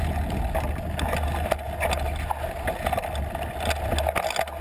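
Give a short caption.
Trek Fuel EX8 full-suspension mountain bike rattling and jolting down rocky dirt singletrack, heard close up from a GoPro on the seat post: constant clatter of the frame and drivetrain over bumps and knobby tyre noise on dirt, with a steady hum underneath.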